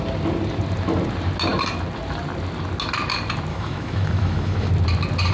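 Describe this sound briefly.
Metal spoon clinking and scraping against a glass bowl as yogurt is scooped out into the pan.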